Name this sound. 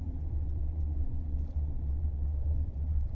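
car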